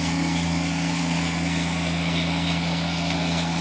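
Engine of cranberry harvesting equipment running steadily, a constant loud drone with no change in speed.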